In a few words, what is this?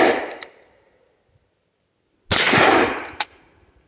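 revolver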